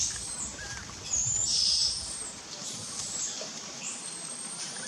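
Several high, thin whistled animal calls, each rising and then holding briefly, about four in a few seconds; the loudest and longest comes near two seconds in.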